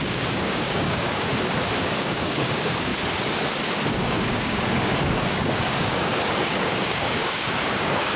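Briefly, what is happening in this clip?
Strong wind buffeting the microphone over water rushing and spraying along the hull of a J80 sailboat sailing fast: a loud, steady rush of noise.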